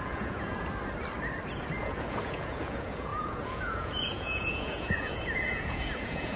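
Ambient sound-art track: a steady rushing noise with scattered short chirping calls that glide up and down.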